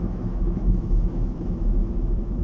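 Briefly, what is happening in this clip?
Car cabin noise while driving.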